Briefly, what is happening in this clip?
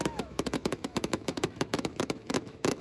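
Aerial display fireworks bursting in a rapid barrage.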